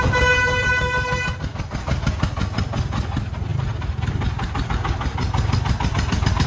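24-horsepower single-cylinder diesel engine of a three-wheeled công nông truck loaded with sand, running steadily as it drives off. A horn beeps once, lasting about a second and a half, near the start.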